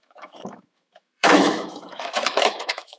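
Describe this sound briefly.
Crinkling, rustling and tearing of a Pokémon card box's packaging and foil booster packs being handled and opened, in quick irregular bursts with small clicks and knocks.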